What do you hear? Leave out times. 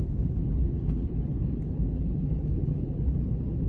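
Steady low rumble inside the cabin of an Airbus A321 taxiing, its CFM56 turbofan engines running at idle.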